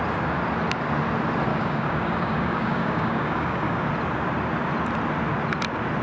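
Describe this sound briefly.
Steady distant road traffic heard from high above, an even hiss without distinct passing vehicles.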